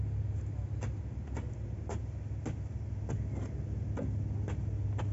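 Sharp knocks at an even pace of about two a second, over a low steady hum: a wooden pole tamping the soil around the foot of an upright wooden post to set it firm.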